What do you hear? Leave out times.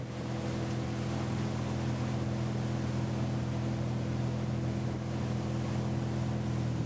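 Tow boat's engine running steadily while pulling a wakeboarder, with water rushing past the hull.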